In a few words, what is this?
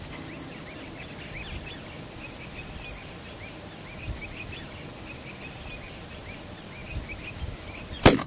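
rifle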